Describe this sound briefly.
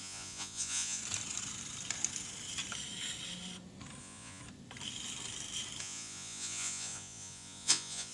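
Mitsubishi TX-L50 boombox's five-cassette changer mechanism working: sharp clicks.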